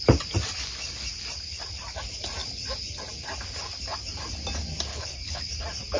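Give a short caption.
Night insects trilling steadily in a high, continuous chorus, with a low hum beneath. A few small clicks of dishes and utensils.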